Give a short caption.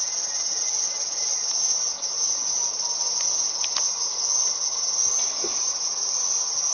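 Steady, high-pitched hiss of shortwave receiver noise carrying a weak slow-scan television signal, with a faint steady tone beneath it.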